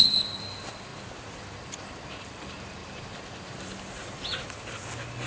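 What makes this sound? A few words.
dog whistle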